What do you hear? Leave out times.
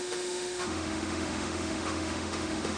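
Sandblasting cabinet gun blasting abrasive at a steel steering spindle: a steady hiss of air and grit.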